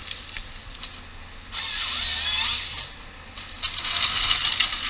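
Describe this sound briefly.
Timberjack 1470D forest harvester processing a spruce stem.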